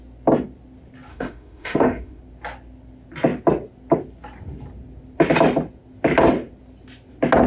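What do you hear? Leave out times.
Billiard balls clacking against one another and knocking on the pool table as they are set out and racked by hand: a string of irregular sharp clicks and knocks, some loud, over a faint steady hum.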